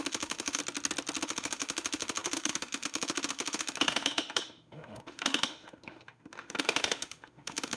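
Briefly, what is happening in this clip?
Hand-cranked 1973 Kenner cassette movie projector running film, its crank mechanism clattering in a fast, even stream of clicks.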